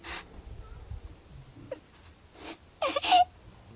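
A person's short, breathy gasps and whimpers, a few soft ones followed by two louder ones close together about three seconds in.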